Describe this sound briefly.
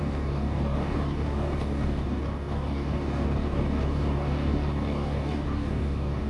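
Engine of an off-road vehicle running steadily at an even pitch while driving over a dirt track.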